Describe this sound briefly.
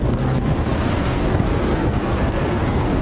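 Alfa Romeo 4C's turbocharged four-cylinder engine running at speed on an autocross course, its note low under a steady rush of wind over an exterior-mounted microphone.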